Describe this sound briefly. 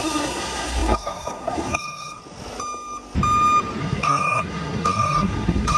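Manitou telehandler's diesel engine working under load.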